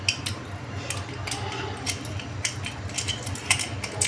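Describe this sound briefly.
Steel padlock being snapped shut and handled.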